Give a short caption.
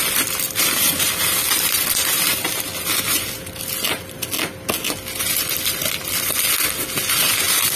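Clear plastic wrap and bubble wrap being cut with a box cutter and pulled off a taped cardboard box, crinkling and tearing with many sharp, irregular crackles.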